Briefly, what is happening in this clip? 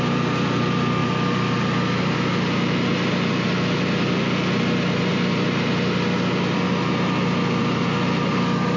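Honeywell standby generator's engine running steadily, with the oil pressure switch wire left off so it keeps running instead of shutting down on low oil pressure: the oil pressure switch is faulty, stuck shorted.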